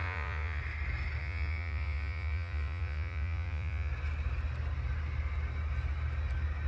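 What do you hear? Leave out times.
Model diesel locomotive's sound-decoder horn.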